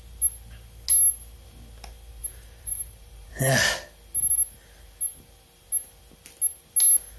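A man's breathy, sighed "yeah" about three and a half seconds in, amid near-quiet, with a few faint clicks from the handheld infrared thermometer being worked, its button pressed again and again.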